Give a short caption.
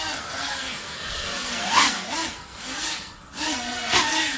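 FPV quadcopter's brushless motors whining, the pitch rising and falling with the throttle as the drone flies.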